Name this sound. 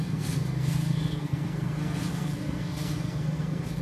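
mortar and pestle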